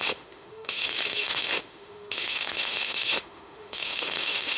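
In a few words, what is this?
welding arc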